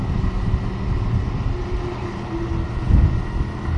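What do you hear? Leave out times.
Motorcycle riding along a road, its engine running steadily under road noise and wind on the microphone.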